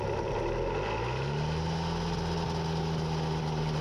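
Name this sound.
aircraft engine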